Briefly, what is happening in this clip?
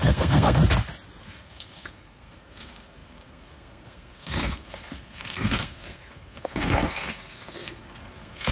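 Dry dead branches being snapped off a fallen tree and broken by hand, for firewood.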